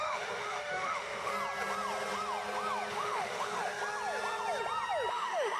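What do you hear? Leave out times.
Several fire engine sirens sounding together as the trucks pass.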